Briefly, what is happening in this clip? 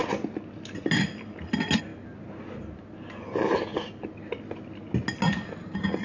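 Metal fork and spoon clinking and scraping against a ceramic noodle bowl.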